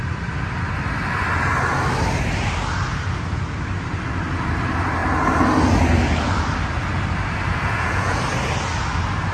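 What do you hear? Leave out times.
Road traffic: cars passing one after another on a multi-lane road, each swelling and fading away, about five passes over a steady low rumble.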